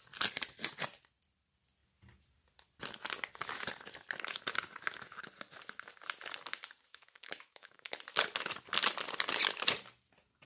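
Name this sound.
plastic pouch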